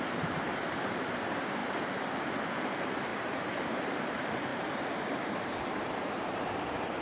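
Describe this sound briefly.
A shallow stream running over gravel, a steady rush of water.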